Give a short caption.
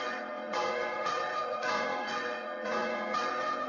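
Three bronze church bells swinging in the tower, their clappers striking in quick, overlapping strokes that ring together, with the low hum of the largest bell sounding underneath throughout.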